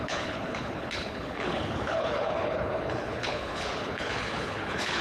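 Ice hockey play in a rink: a handful of sharp clacks of sticks and puck at uneven intervals over a steady hiss of skates on the ice, with spectators' voices in the hall.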